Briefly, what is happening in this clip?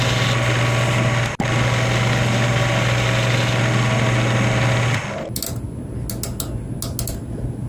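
Shoptask lathe-mill combo running a light cutting pass on the steam-engine crosshead's outside diameter.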